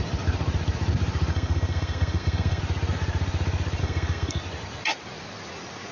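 Motorcycle engine running at low revs with an even run of exhaust pulses. The pulses fade and cut out about five seconds in, with one short sharp click as it stops.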